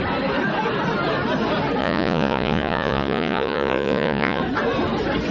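Several people talking over one another at once, indistinct chatter with no single clear voice.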